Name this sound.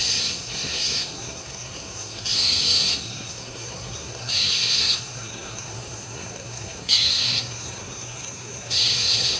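mockingbird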